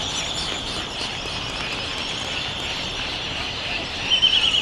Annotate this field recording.
Sand Island ... Midway Atoll ... open lavalier mics ... bird calls ... laysan albatross ... white terns ... black noddy ... bonin petrels ... canaries ... background noise ...